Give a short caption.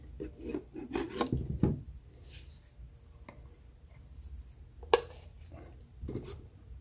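Rubber throttle grip, wet with alcohol, being twisted and pushed onto a plastic throttle sleeve.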